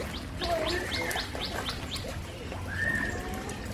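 Birds chirping: a rapid, even series of short high chirps, about four a second, with a few longer whistled notes mixed in.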